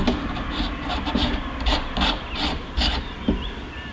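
A lens filter being handled and fitted onto a camcorder's lens close to the microphone: a run of short scraping rubs, about eight in three seconds.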